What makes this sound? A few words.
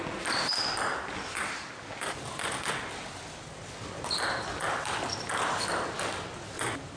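table tennis ball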